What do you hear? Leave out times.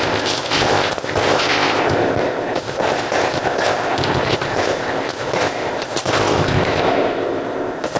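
Consumer firework battery (cake) firing.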